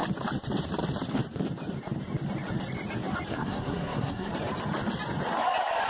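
Crowd noise of a large marching street demonstration, sped up in time-lapse into a dense, fast-flickering blur. Near the end the low part fades and a brighter, voice-like chatter comes forward.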